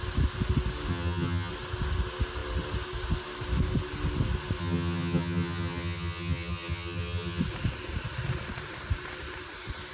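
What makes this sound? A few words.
airgun pellets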